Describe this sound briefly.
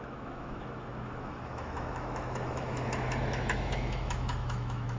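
A car passing on the street.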